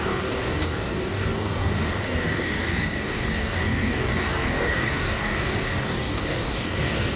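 Steady low rumble of vehicle noise, with a faint high whine through the middle.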